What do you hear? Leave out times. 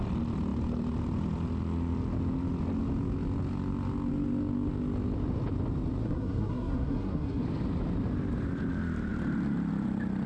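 Racing kart engine running hard under load, its pitch climbing slowly and dropping back several times as it accelerates and slows.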